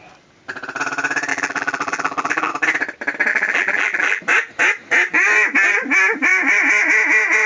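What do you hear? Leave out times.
Hand-blown duck calls sounding long runs of rapid quacks and fast chatter, broken by short pauses, as hunters call circling ducks in to the decoys.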